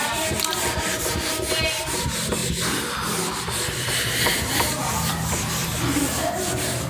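Writing by hand on a surface: steady rubbing and scratching with many small ticks, over a low steady hum.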